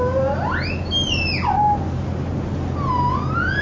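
A sliding pitched tone sweeps high and falls back over about a second and a half, then a second, shorter tone rises near the end.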